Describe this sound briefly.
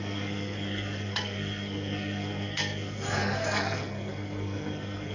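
A few light clicks and clinks of a utensil against a bowl, scattered over a steady low hum.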